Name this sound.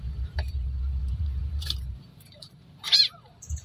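kitten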